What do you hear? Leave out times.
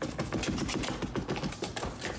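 Irregular soft tapping and brushing of a small paintbrush dabbed and swept over a painted laminate countertop to soften and blend the paint.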